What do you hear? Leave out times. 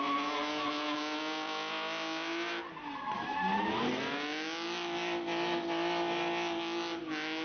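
Car engines revving high during drifting, their pitch swinging up and down as the throttle is worked, with tires squealing.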